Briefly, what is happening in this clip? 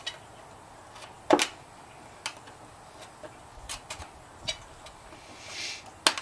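Irregular light metal clicks and scrapes of a small tool prying the crimped lip off a VW Beetle speedometer's metal housing.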